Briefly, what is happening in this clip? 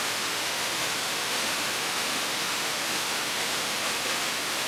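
Steady, even rush of a waterfall about 100 m tall falling down a rock face into its pool.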